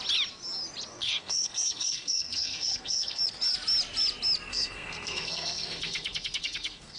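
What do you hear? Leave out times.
Bar-winged prinias (ciblek) calling noisily: a rapid stream of sharp, down-slurred chirps broken by fast chattering trills. This is the agitated 'ribut' calling used as a lure for wild prinias.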